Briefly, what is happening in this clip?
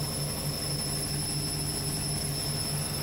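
Hoover front-loading washing machine on an interim spin of about 700 rpm with an unbalanced load.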